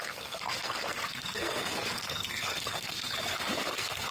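Floodwater splashing and trickling against the hull of an inflatable rubber boat as it moves through the water, a steady run of small irregular splashes.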